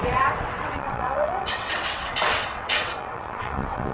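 Indistinct voices talking, with three short loud hissing bursts in the middle of the clip over a steady low rumble.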